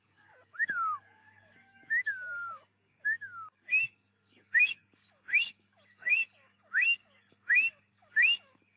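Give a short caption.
Grey francolin calling: two long runs of rapid, loud, sharp repeated notes.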